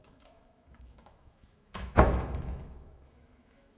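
A door shutting with a single loud thud a little over two seconds in, dying away over about a second, after a few faint clicks.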